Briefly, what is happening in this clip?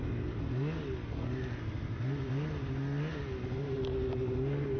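2016 Polaris RMK 800 snowmobile's two-stroke twin, fitted with a Bikeman aftermarket exhaust, running at low trail speed with the throttle worked on and off constantly, so the engine note keeps rising and falling.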